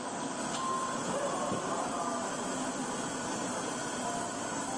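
Steady rumble of a working street-food kitchen, burners and extractor fans running, with faint background voices and a light click about a second in.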